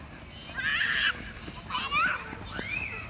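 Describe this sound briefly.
Young children's voices shouting and calling out while they play.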